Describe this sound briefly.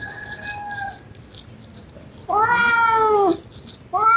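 Domestic tabby cat meowing.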